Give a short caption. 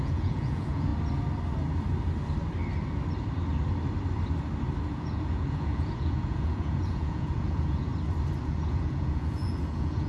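Freight train of open-top steel wagons rolling past: a steady low rumble of wheels on the rails.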